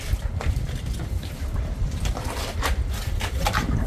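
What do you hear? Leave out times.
Water sloshing and splashing in a backed-up drain inspection chamber as a drain rod is worked down through the standing water, with scattered sharp clicks and a steady low rumble.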